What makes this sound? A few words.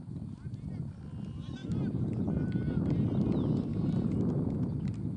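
wind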